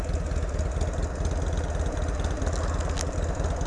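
Harley-Davidson Sportster 883's air-cooled V-twin running at low revs, a steady rapid throb, while the bike rolls slowly. A single short click comes about three seconds in.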